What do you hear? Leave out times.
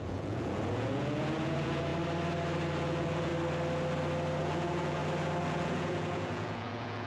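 Airboat engine and large caged propeller running at speed.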